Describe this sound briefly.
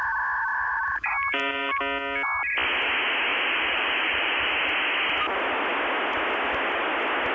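Dial-up modem handshake, heard over a phone line.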